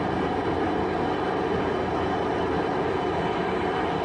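Gas burner under a stainless-steel seafood boiler running steadily, with the water in the boiler at a rolling boil.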